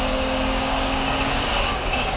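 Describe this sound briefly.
BMW E46 330 race car's 3.0-litre inline-six under hard racing load, heard from inside the stripped cabin. The revs climb steadily and fall sharply several times as the driver shifts and brakes for corners.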